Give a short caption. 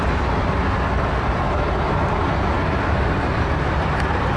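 An engine running steadily at a constant speed, heard as a continuous low hum, with a few faint clicks.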